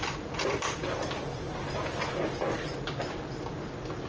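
Scattered light clicks and taps from hands handling the parts and wiring of an RC buggy: a few near the start, more about halfway through.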